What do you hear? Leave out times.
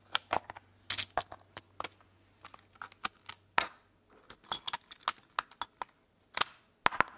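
Small brass snap fasteners clicking and rattling in a clear plastic compartment box as fingers pick through them and set pieces down, in irregular quick clatters with short pauses.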